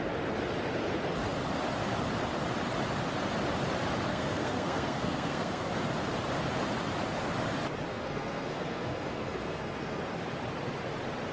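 Forest stream running high, a steady loud rush of water, dipping slightly in level about seven and a half seconds in.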